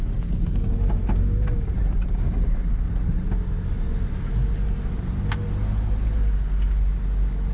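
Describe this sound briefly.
UAZ Bukhanka van driving over a rutted, slushy dirt road, heard from inside the cab: a steady low engine and road rumble with frequent clicks and knocks from the body over the bumps.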